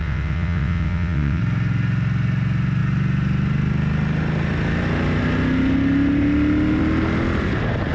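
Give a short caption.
1974 Ducati 750GT's air-cooled 90-degree V-twin running under way through stainless steel Conti replica exhausts, with wind noise.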